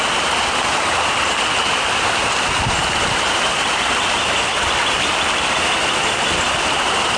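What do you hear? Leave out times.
Rain-swollen woodland creek running with a steady rush of water.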